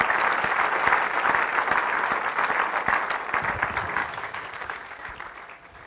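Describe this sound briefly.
Church congregation applauding.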